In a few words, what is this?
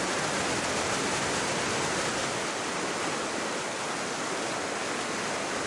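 ambient noise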